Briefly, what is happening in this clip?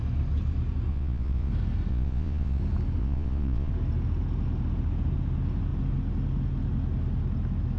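A car engine running steadily at an even, low pitch, its speed barely changing.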